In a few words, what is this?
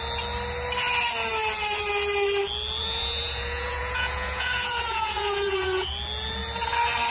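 chain sharpener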